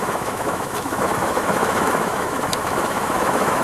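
Steady rain pattering on a surface, an even, dense hiss with no breaks.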